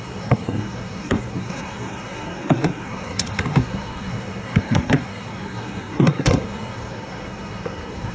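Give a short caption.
White plates set down one after another on a table: about a dozen sharp clinks and knocks, several in quick pairs, over a faint steady hiss.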